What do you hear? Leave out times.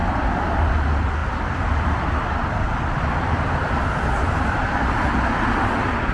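City street traffic noise with cars passing.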